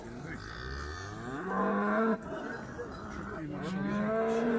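Cows mooing: one long moo that rises in pitch and breaks off a little over two seconds in, then another long moo starting near the end.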